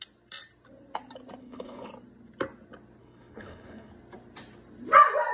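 Metal spoon clinking and scraping against a glass measuring cup as salt is spooned into water, in scattered sharp clinks. Near the end, a short loud bark-like cry.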